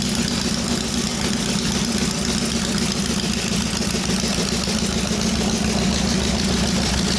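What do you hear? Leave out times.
Honda CB750F Super Sport's air-cooled inline-four just started and idling steadily.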